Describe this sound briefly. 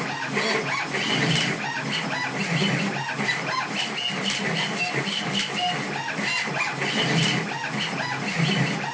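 Four stepper motors of mixed sizes, a size 34 5 A motor, a 3 A motor and two 0.7 A motors, are driven by a KStep microstepping driver through a G-code program.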